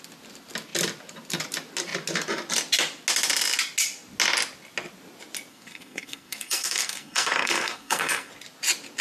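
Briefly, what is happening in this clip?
3D-printed plastic clamp parts and small metal pieces handled and unscrewed during disassembly: irregular clicks, scrapes and rattles.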